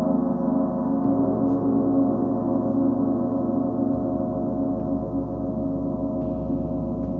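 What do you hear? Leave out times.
Large planetary gongs (Sun, Full Moon and Earth) being played continuously: a sustained wash of deep, overlapping ringing tones. The low notes swell and shift several times as different gongs are sounded.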